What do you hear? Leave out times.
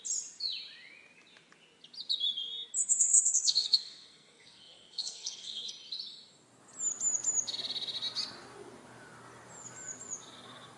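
Blue tit calling and singing.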